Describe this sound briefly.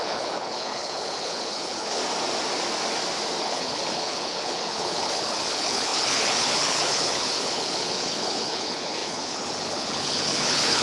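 Boeing 777 airliner on its landing roll on a wet runway: a steady rushing roar of jet engines mixed with the hiss of water spray thrown up by the wheels.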